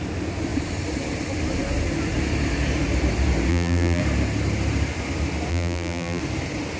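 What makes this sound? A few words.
ambience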